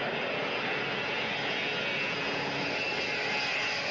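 Boeing 707's four Pratt & Whitney JT3D turbofan engines at climb power as the jet climbs away after takeoff: a steady, loud roar with a high whine running through it.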